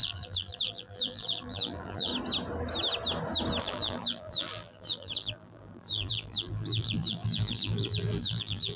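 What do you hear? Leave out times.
Young chickens peeping: rapid runs of short, high, downward-sliding peeps, broken by a couple of brief pauses.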